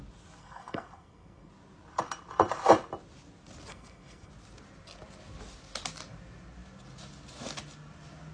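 A disposable paper face mask being handled, with soft rustling and small clicks. A few sharp knocks about one and a half to two and a half seconds in, as the ceramic mug is moved and set down on the glass tabletop.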